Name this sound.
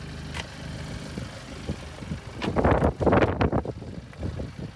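car engine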